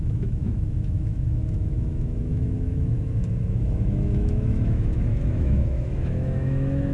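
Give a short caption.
BMW E46 320ci's M54B22 2.2-litre straight-six, fully decatted with an M52 exhaust system, pulling under acceleration, its revs rising and falling several times. Heard from inside the cabin.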